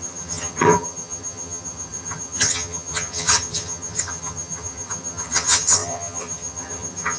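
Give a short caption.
Scattered clicks, taps and light rustles as a new smartphone is handled and freed from its packaging.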